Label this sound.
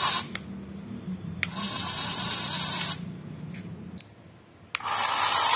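toy RC car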